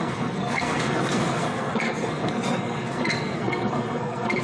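Steady rushing of storm wind and heavy sea aboard a container ship pitching into big waves, with scattered light clinks and knocks.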